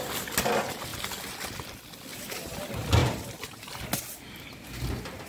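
Soaked seeraga samba rice being tipped into a huge pot of boiling water, the water sloshing and splashing. A dull thump comes about three seconds in, the loudest moment, and another near the end.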